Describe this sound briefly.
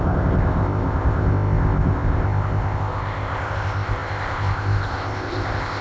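Jet aircraft climbing away after takeoff.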